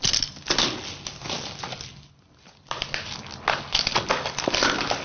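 Cellophane shrink wrap crinkling and tearing as it is pulled off a sealed trading card box, with a short pause about two seconds in, then more crinkling as the foil packs are handled.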